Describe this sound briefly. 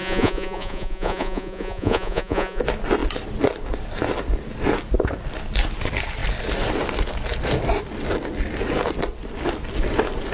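A mouthful of shaved ice being bitten and chewed, with many sharp crunches and cracks as the ice breaks between the teeth.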